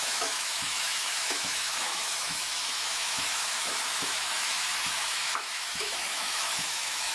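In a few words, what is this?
frying meat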